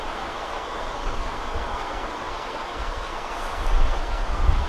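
Shallow river running over a stony bed: a steady rushing hiss, with low rumbling swelling in over the last second and a half.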